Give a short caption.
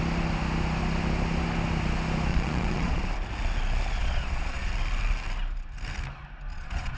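Twin Rolls-Royce Griffon V12 aero engines of a heavy modified pulling tractor running loud. For much of the pull the engine note climbs steadily in pitch under load.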